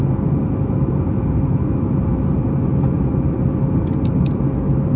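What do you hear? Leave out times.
Steady cabin noise inside a Boeing 737-9 MAX after takeoff: the drone of its CFM LEAP-1B engines and the airflow, with a steady hum over it and a few faint ticks.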